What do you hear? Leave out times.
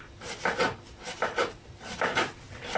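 Kitchen knife chopping peeled zucchini into chunks on a wooden cutting board.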